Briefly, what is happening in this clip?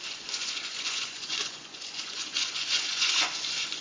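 Thin disposable plastic glove crinkling as a hand spreads rice and handles seasoned fish-cake strips on dried seaweed sheets.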